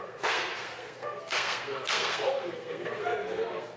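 Three sharp, whip-like cracks of batting practice in an indoor batting cage, each trailing off in a short hiss: the first just under half a second in, the next two about a second later and half a second apart.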